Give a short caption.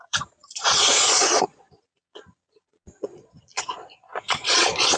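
A man chewing mouthfuls of fish curry and rice eaten by hand, with some crunchy bites of raw vegetables or chilli, in irregular bursts separated by short pauses.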